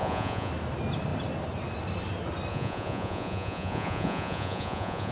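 Steady low engine hum, with faint, short high bird chirps scattered over it.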